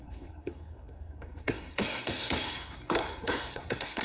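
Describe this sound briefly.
Hammer tapping on a wooden block to drive a rusty, tight-fitting metal channel off the edge of a pinball backglass: a run of sharp knocks.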